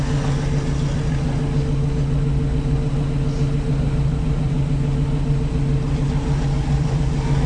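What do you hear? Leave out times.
Rock-crawler truck engine running steadily at low revs, an even hum with no revving.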